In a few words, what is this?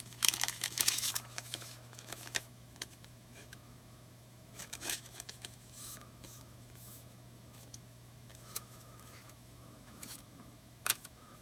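card pack wrapper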